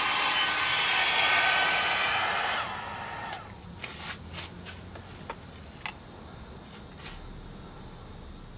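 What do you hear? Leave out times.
Handheld electric hot-air blower switched on.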